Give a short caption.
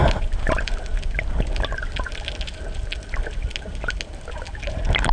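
Ocean water heard from a camera held underwater: muffled sloshing and gurgling with irregular clicks and several heavier thumps.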